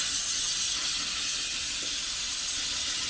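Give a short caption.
Steam cleaner blasting steam into a car's interior.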